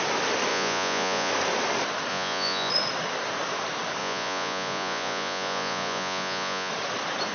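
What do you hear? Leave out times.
Shallow rocky stream running.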